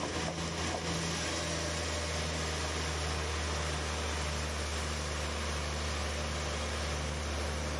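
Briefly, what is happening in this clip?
Large band sawmill's machinery running without cutting: a steady low hum with a regular throb.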